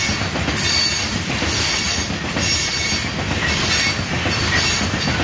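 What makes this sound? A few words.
train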